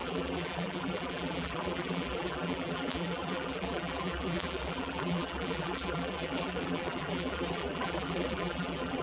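Sharp clicks of a small plastic cosmetic jar being handled and its lid twisted, with two louder clicks about three and four seconds in, over a steady low hum.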